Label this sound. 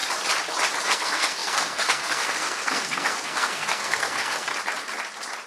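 applause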